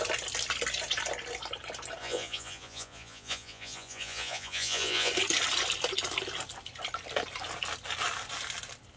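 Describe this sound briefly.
Water splashing and dripping in a tub as soaked loofah gourds are peeled and the wet, stringy sponge is lifted out streaming water.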